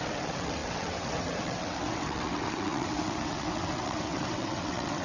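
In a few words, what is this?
stream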